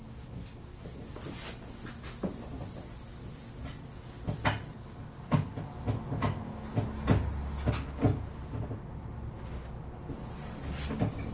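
Dry-erase marker strokes and taps on a whiteboard: a series of short, irregular clicks and knocks, busiest in the middle of the stretch and again near the end, over a steady low hum.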